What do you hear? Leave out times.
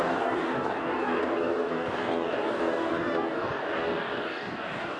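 Sikorsky S-92 helicopter taxiing with its rotors turning.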